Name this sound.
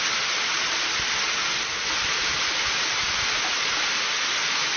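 rushing noise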